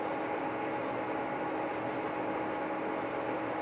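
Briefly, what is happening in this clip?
1949 Lucas model 41 horizontal boring mill running steadily while it bores a pin hole, a constant machine hum with steady whining tones in it.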